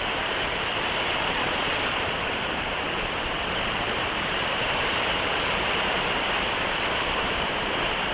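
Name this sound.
ambient noise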